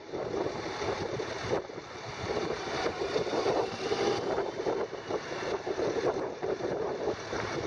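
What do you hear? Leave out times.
Dump truck's International DT530 8.7 L inline-six diesel idling steadily while the raised dump bed is lowered.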